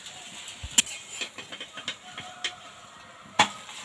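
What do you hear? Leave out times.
Flat steel spatula scraping and tapping on a metal frying pan as a thin paratha is worked loose from it, with a few sharp clinks spread through and a faint sizzle underneath.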